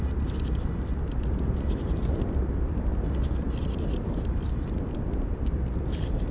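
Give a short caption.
Airflow rushing over a tiny onboard camera on an ultra-micro RC plane in flight.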